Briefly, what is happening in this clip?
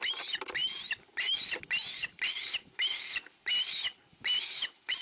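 Juvenile osprey squealing food-begging calls, loud and shrill.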